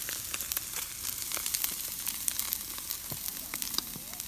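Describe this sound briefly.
Steaks sizzling on a grill grate over an open wood fire, a steady hiss with many small sharp pops and crackles scattered through it.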